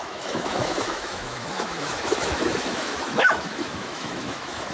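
Creek water rushing steadily around a swimming dog. The dog gives one short, high rising yelp about three and a half seconds in, the loudest sound.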